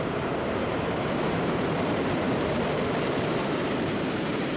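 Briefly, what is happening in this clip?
Container freight train passing close by.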